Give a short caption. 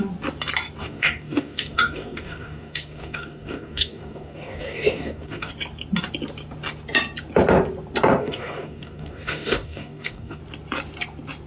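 Close-up eating sounds: a person chewing, with many short clicks and clinks of chopsticks and a spoon against plates and bowls.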